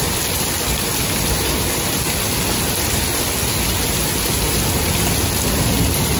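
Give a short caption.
Thunderstorm: steady rain with rumbles of thunder now and then.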